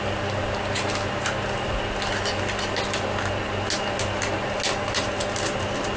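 Thin plastic bottle pieces being handled and pressed together, giving irregular light clicks and crackles, with the sharpest clicks a little past halfway. A faint steady hum runs underneath.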